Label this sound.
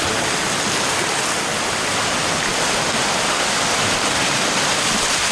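rushing noise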